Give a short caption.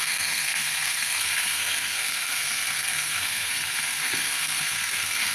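Chopped radish greens frying in vegetable oil in a kadai on a gas burner: a steady sizzle.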